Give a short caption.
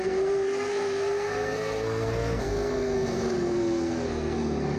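A late model stock car's V8 at race speed, heard from inside the cockpit. Its pitch climbs down each straight.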